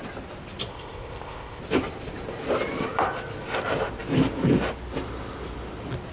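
Hands handling hand tools and a shop rag: a scattered series of light clicks and knocks with some rubbing, the sharpest click a little after three seconds in.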